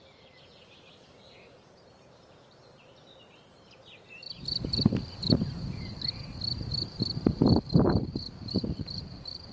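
Male European field cricket (Gryllus campestris) singing: a loud, high-pitched chirp repeated about three to four times a second. It is made by rubbing the forewings together, and it starts about four and a half seconds in, over irregular low thumps.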